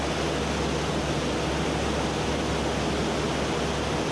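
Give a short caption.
Steady even noise of machinery running, a constant hiss with a faint low hum and faint steady tones, without change.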